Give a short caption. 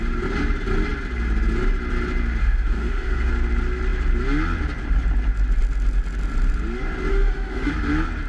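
Snowmobile engine revving up and down under load while riding through deep snow.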